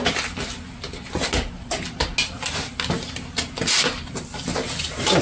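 A child's bicycle being handled and moved: faint scattered clicks and light knocks, the sharpest click about four seconds in.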